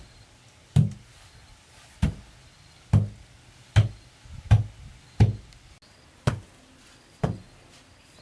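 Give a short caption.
Repeated dull thuds of a brick pounded down onto a bare earth floor, tamping the soil firm, with strikes of a hoe blade chopping into the dirt during the first stretch.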